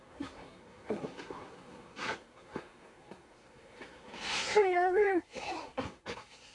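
A drawn-out, wavering vocal call about four seconds in, lasting a little over a second, followed by shorter calls, with soft knocks and handling sounds before it.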